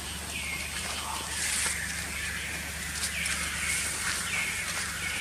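A bird calling: a short whistle that slides down and levels off, repeated about five times at uneven gaps, over a low steady background hum.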